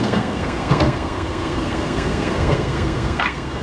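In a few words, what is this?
dishwasher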